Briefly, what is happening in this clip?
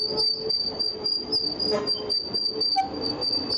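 South Western Railway electric multiple unit rolling slowly along the curved platform road.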